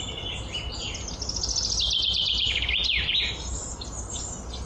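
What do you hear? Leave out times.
Birds calling.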